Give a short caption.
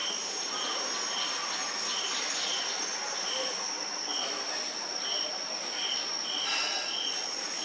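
Insect chorus in forest.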